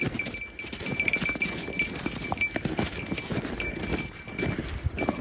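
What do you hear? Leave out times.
Footsteps crunching in packed snow at a steady walking pace.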